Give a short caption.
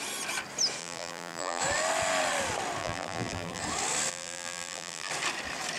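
Electric brushless motor and propeller of a Graupner Kadett RC plane whining in flight.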